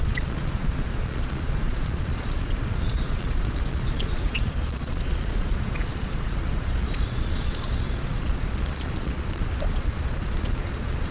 Picos de Urbion, Soria, Spain - Picos de Urbion - paisagem sonora
Uma paisagem sonora de Picos de Urbion, junto ao nascimento do rio Douro. Mapa Sonoro do rio Douro. A soundscape from Picos de Urbion, next to the source of the Douro river. Douro river Sound Map.
May 2013